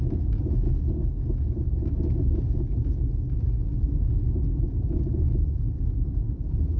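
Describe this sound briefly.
A vehicle being driven: a steady low rumble of engine and road noise.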